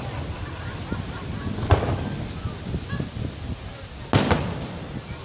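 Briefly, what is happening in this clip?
Aerial fireworks shells bursting.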